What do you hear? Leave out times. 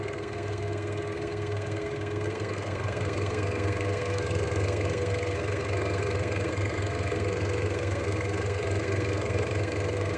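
Cine film projector running with a steady mechanical whir and hum.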